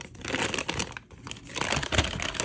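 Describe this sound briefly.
Paper treat bag crinkling and rustling as it is handled and pulled open by hand, in spells broken by short pauses.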